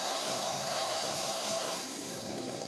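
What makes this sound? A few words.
chainsaw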